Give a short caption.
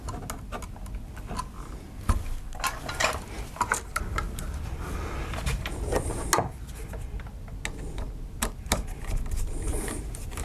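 Scattered small clicks and scrapes of hands working a three-way light switch, bending wires and fastening them under its brass terminal screws with a screwdriver.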